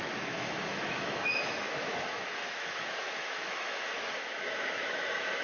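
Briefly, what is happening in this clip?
Steam escaping with a loud, steady hiss from a standing LNER Q6 0-8-0 steam locomotive.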